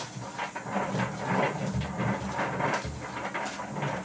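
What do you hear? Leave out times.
Hands spreading blanched almonds with a little oil over a parchment-lined baking tray.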